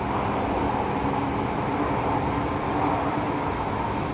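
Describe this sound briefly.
Cabin noise of a moving MTR M-Train: a steady rumble of wheels and running gear.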